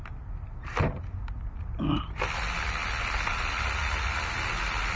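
Cordless ratchet on an extension turning a spark plug out of the engine: a short blip about a second in, then the motor runs steadily from about halfway through.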